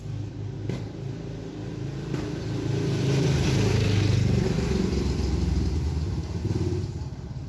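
A passing motor vehicle, its engine growing louder to a peak about three and a half seconds in and then fading away.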